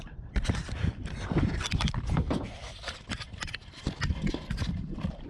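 Irregular knocks, clicks and rattles of handling noise from a head-worn GoPro camera knocking about in its mount as it comes loose.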